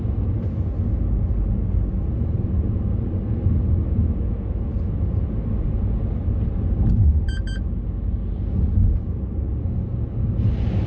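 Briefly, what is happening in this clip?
Steady low road and engine rumble inside a moving car's cabin.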